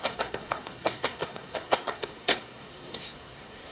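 Felting needle jabbing into wool on a pipe-cleaner tail: a quick run of soft ticks, about six a second, ending with a louder tick about two and a half seconds in, then a few faint clicks near the end.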